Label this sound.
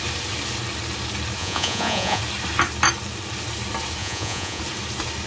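frying food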